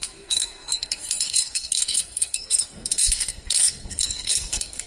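Metal cutlery clattering: many quick, sharp clinks in an irregular run, thickest in the second half.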